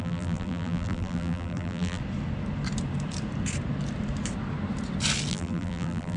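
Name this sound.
engine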